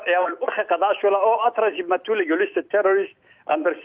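Speech only: a man talking over a telephone line, with a brief pause near the end.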